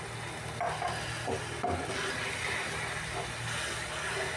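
Water poured into hot onion-tomato masala frying in a pan, sizzling while a steel ladle stirs it. A few sharp metal knocks against the pan come about a second in.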